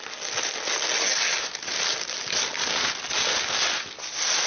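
Paper packing crinkling and rustling as hands rummage through it: tissue paper and shredded paper filler in a box, in several bursts with short gaps.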